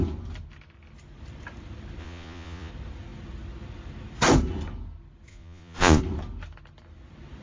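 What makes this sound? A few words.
rifle gunshot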